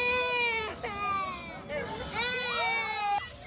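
A toddler crying in three long, high wails, each about a second long, which cut off suddenly near the end.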